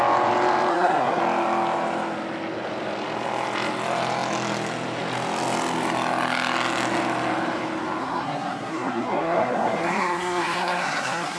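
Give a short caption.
Pro Truck race truck engines racing past on a paved oval, swelling as trucks pass close and fading as they head down the track, several times over.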